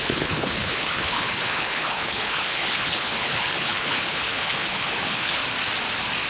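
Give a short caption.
A steady, even splashing hiss of water running in a thin sheet down the memorial's black granite wall.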